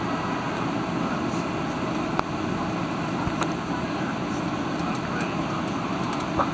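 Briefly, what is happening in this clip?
Steady roar inside the cabin of a Boeing 737-700 airliner in flight, jet engine and airflow noise heard from a window seat over the wing. A few sharp clicks break through.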